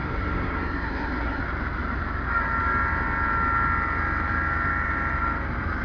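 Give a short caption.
Model train running along its track, a steady whirring hiss.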